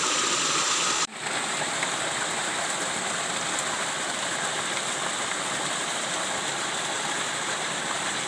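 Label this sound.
stream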